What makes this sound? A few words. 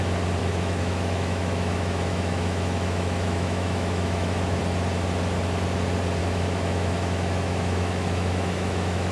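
reversing alarm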